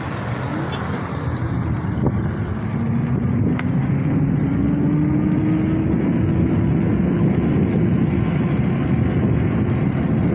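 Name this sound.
electric bike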